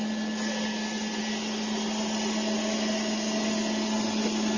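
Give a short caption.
SUPRA VCS-4093 robot vacuum cleaner running in auto-clean mode.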